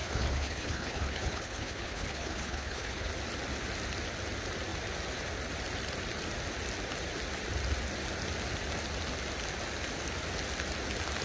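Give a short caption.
Light rain falling on a slow river and its grassy bank, a steady even hiss with a low rumble underneath.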